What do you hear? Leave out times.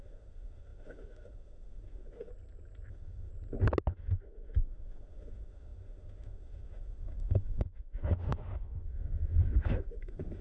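Muffled underwater noise through a camera housing.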